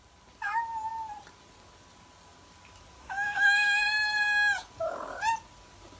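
A domestic cat meowing: a short meow about half a second in, then two long drawn-out meows held at a steady pitch, with a brief rougher sound between them; the second long meow starts near the end.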